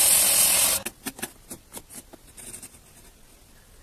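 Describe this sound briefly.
Motor-driven sanding disc spinning with a steady hum.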